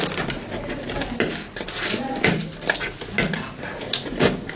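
Scattered light clicks and knocks of things being handled on a tabletop around a cardboard cake box, irregular and sharp, with faint murmured voices.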